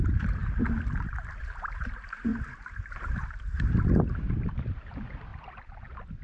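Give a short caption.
A canoe being paddled on a lake, with water sounds from the strokes under heavy wind rumble on the microphone.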